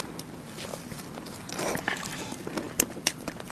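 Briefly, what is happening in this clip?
Close-miked mouth sounds of a person eating soft chocolate mousse cake: irregular wet smacks, clicks and chewing.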